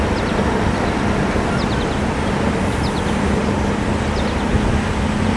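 Steady low rumble and hum of a slow-moving freight train, with small groups of short, high bird chirps every second or so.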